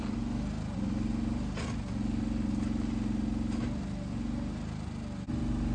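Huayee HY14C mini excavator's engine running under hydraulic load while the boom and bucket dig. The engine note dips and recovers several times as the hydraulics are worked, and changes abruptly near the end.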